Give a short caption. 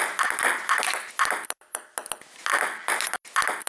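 Ping pong balls clicking on a table in quick, rhythmic runs, edited into a percussion pattern.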